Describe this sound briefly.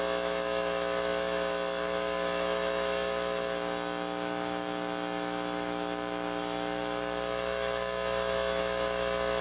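Steady electrical mains hum from the sound system, made of several held tones over a faint hiss.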